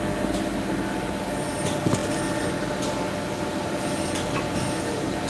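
Steady hum of a running electric machine motor, with a light knock about two seconds in.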